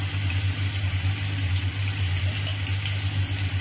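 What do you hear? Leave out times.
Marinade-coated chicken pieces frying in oil in a nonstick pan: a steady sizzle with small crackles, over a low steady hum.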